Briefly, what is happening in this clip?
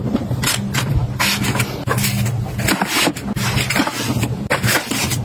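Metal cat-food tins being set down on shelves and slid into rows against one another: many quick clinks and knocks with scraping between them, over a steady low hum.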